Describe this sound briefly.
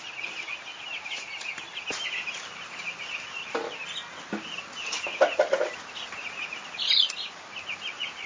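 A large flock of broiler chickens in a shed, many birds calling at once in a steady high chorus.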